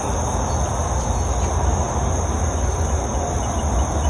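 Crickets chirring in a steady, high-pitched night chorus, over a low rumble.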